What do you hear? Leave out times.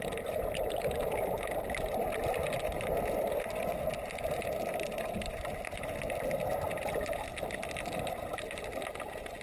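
Muffled underwater noise of water moving around a camera housing, with scattered small clicks.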